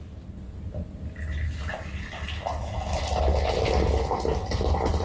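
Boiling water poured from a stainless steel electric kettle into a glass measuring cup, faint and splashing. It starts about a second in and grows somewhat louder as the cup fills.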